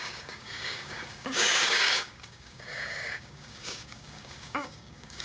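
A young woman crying quietly: shaky breaths and sniffles, with one loud sniff about one and a half seconds in.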